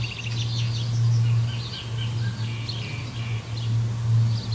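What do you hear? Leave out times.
Many birds chirping and singing.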